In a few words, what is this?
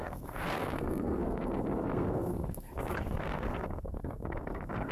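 wind noise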